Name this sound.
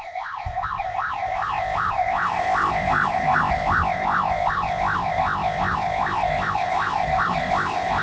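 siren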